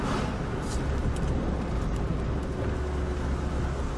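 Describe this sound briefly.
Suzuki Jimny Sierra on the move: a steady engine drone with tyre and road noise. The engine note steps to a new pitch a few times as speed changes, with a few brief clicks and rattles.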